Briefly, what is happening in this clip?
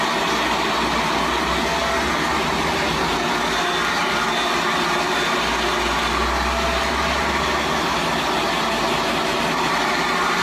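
Handheld hair dryer running steadily, a continuous rush of blown air with a faint whine over it; a low rumble comes and goes as it is moved around the head.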